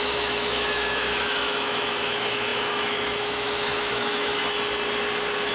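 Table saw running steadily with a constant whine while a board on a jointer sled is fed through the blade, ripping a straight edge.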